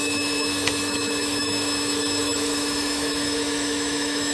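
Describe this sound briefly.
Homemade vacuum cleaner built from a hair dryer, its small fan motor running with a steady whine while the hose nozzle sucks up debris.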